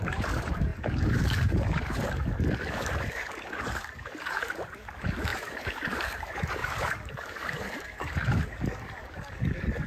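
Gusty wind buffeting the microphone, rumbling in uneven swells, over a rushing, splashing sound of water.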